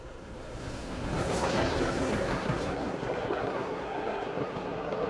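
LNER Peppercorn A1 Pacific steam locomotive 60163 Tornado running through at speed. It grows loud as it reaches the microphone about one and a half seconds in, then its train of coaches rushes past with a steady, loud rolling noise.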